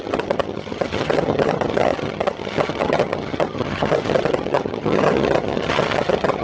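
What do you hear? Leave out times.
Fireworks display: a dense, rapid string of crackles and pops from bursting aerial shells, with louder bangs among them.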